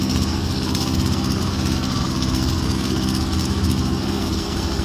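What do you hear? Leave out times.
An engine idling steadily.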